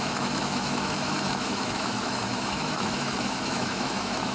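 Siemens EQ.300 bean-to-cup coffee machine's grinder running steadily as it grinds coffee beans for a two-cup Caffè Crema.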